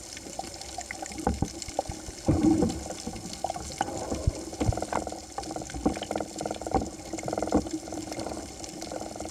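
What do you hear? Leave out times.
Underwater sound picked up by a submerged camera: a steady muffled rush of water with many scattered clicks and crackles.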